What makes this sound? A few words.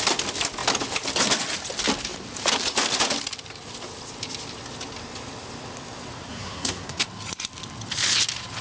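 paper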